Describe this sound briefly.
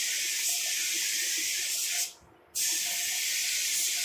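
Gravity-feed air spray gun hissing as it sprays paint. A few short blasts come first.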